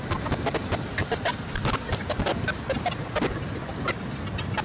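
Glitched, digitally broken audio: dense, irregular clicks and crackles over a rough, steady noise.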